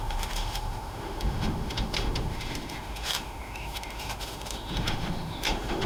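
Thin laser-cut stencil card parts being handled and stacked: light rustling of card with a handful of small clicks and taps at irregular intervals, the sharpest near the end.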